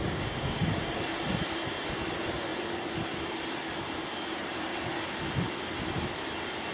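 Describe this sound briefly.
Boeing 747-400's four General Electric CF6-80C2 turbofans running at low taxi thrust: a steady jet hum with a thin high whine. Irregular low rumbles come and go.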